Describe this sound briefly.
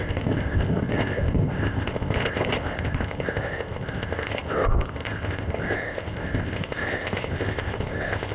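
Wind rumbling on the microphone of a moving handheld camera.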